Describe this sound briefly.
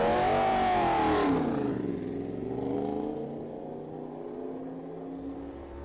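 Yamaha YZR-M1 MotoGP bike's inline-four engine revving hard, its pitch rising and falling.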